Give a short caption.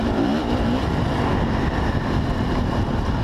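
Motocross dirt bike engine revving hard under racing throttle, heard close up from on board. Its pitch rises and falls through the gears.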